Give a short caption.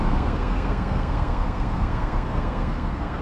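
Steady road and engine noise of a car driving slowly, heard from inside the cabin.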